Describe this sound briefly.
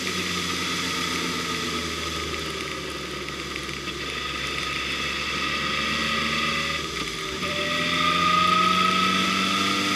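Car engine and road noise heard from inside a moving car.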